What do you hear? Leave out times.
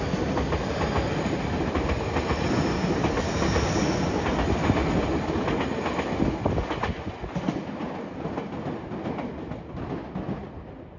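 Two Tobu Railway electric commuter trains. The first runs out past the platform, its wheels clacking over the rail joints as the sound fades away.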